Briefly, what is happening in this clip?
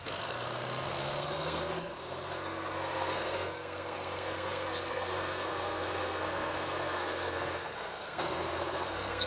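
Crawler bulldozer's diesel engine running steadily under load as the blade pushes dirt.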